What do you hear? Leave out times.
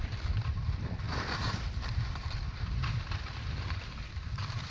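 Wind buffeting the microphone of a camera carried by a skier moving fast downhill, a heavy steady rumble.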